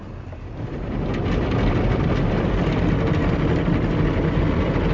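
Automatic car wash heard from inside the car: rotating brushes and water spray scrubbing against the windows and body. It makes a loud, steady noise that swells up about half a second in.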